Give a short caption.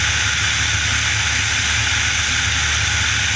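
Piper Warrior's Lycoming O-320 four-cylinder engine and propeller, heard from inside the cockpit as a steady loud drone under a strong rushing hiss.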